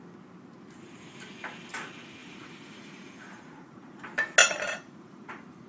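A small wooden cube lands in an empty tin can with a metallic clatter about four seconds in, the loudest moment, after a couple of light clicks around two seconds. The cube is being sorted into the can by a SCORBOT-ER4u robot arm's gripper.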